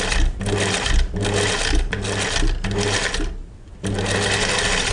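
Industrial sewing machine stitching in a series of short runs with brief stops, sewing a narrow-edge topstitch about a millimetre beside a seam. It stops for about half a second a little after three seconds in, then runs again.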